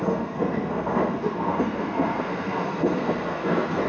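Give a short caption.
Cabin noise of a local electric train running along the line: a steady rumble of wheels on the rails, broken by short clicks and knocks from the track throughout.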